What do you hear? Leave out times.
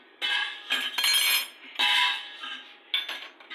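A spoon clinking and scraping against a bowl in several separate strokes as a cucumber salad is mixed.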